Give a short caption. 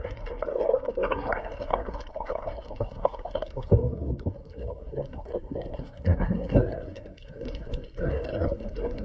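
Underwater sound around a freediving spearfisher: water moving and gurgling over the camera with muffled knocks.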